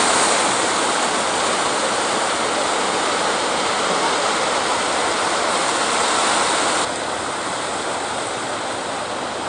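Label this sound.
waves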